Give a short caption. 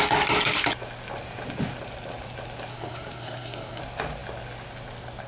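Wooden chopsticks beating eggs in a stainless steel bowl.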